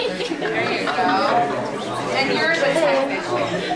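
Chatter: several audience members talking at once, their voices overlapping.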